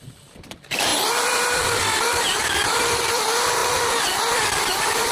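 Corded electric drill running at a steady whine, working its bit against the carved wood. It starts about a second in and cuts off near the end, with small dips in pitch along the way.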